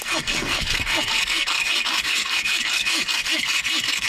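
Bow saw cutting through a thin standing tree trunk with quick, even back-and-forth strokes, the blade rasping through the wood.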